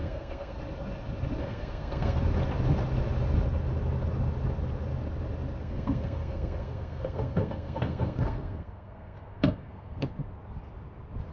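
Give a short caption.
Fuel pump running and fuel flowing through the nozzle into a car's tank.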